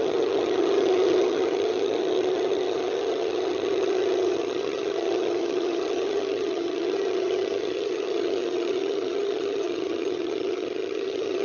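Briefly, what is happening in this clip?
Heng Long 1/16 remote-control Panzer IV F-2 tank running on sand: a steady mechanical drone that wavers and dips slightly in pitch now and then as it drives.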